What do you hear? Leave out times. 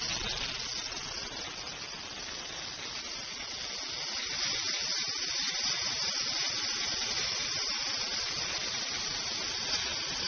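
The spark gap of a high-voltage Tesla hairpin circuit firing continuously.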